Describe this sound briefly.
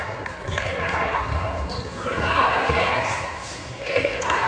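Basketball dribbled on a hardwood gym floor.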